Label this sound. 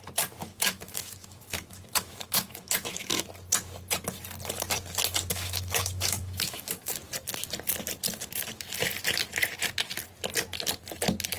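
slime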